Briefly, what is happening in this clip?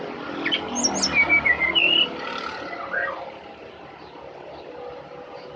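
Brown-chested jungle flycatcher singing.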